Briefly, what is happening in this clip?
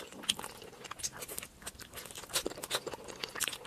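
Close-miked ASMR eating: a person chewing and smacking, with a dense run of sharp wet mouth clicks and crackles throughout.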